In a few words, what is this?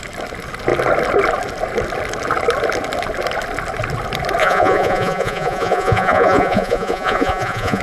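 water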